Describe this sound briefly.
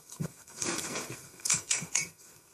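Rustling and crinkling of a plastic bag close to a phone's microphone, in several short stretches.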